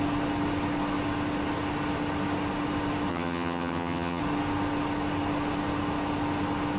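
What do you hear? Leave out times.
CNG-powered Nissan Diesel city bus running steadily. Its engine note and road noise carry one strong, unchanging hum that neither rises nor falls.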